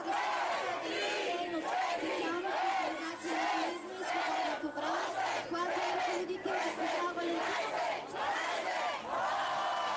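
A large crowd of young people shouting and chanting together, many voices pulsing in a rhythm of about two shouts a second.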